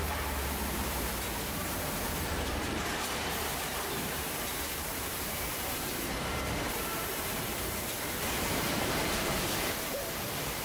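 Steady din of a bottling and packaging line's conveyors and machinery running, with a low hum in the first half and short hisses every few seconds.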